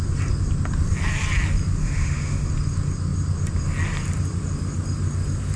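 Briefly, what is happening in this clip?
Outdoor ambience: a steady low rumble.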